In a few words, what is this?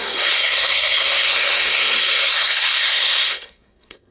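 cordless drill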